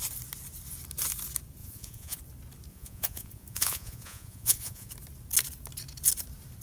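Scissors snipping through construction paper, cutting slits into a fringe: a string of short, irregularly spaced snips.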